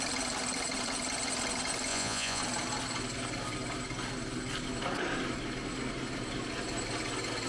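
Clausing metal lathe running steadily on its three-phase inverter-duty motor under VFD drive, with a steady hum and a little rattle from the clutch in the belt drive. One short clunk about five seconds in.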